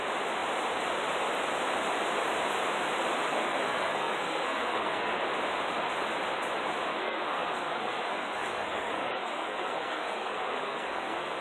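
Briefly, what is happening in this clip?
Steady rain falling, an even rushing hiss that does not let up.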